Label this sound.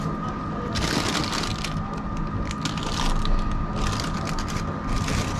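plastic bag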